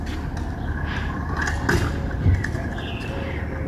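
A freestyle kick scooter striking the pavement with one sharp clack about two seconds in, followed by a smaller knock, over a steady outdoor hiss.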